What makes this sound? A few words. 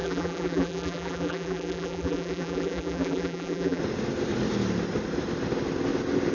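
motorcycle engine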